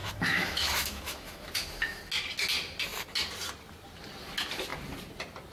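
Small screwdriver clicking and scraping against a wall socket's metal terminals and plastic frame while it is wired: a busy, irregular run of clicks for about three seconds, then a few scattered ones.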